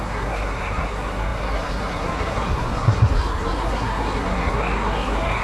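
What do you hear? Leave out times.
Small birds chirping over a low, steady outdoor rumble.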